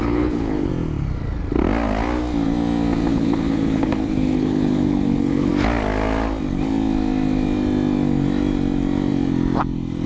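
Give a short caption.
Honda XRE 300's single-cylinder four-stroke engine running through an aftermarket Doré exhaust while riding. The revs dip and climb again several times as the throttle is eased and reopened.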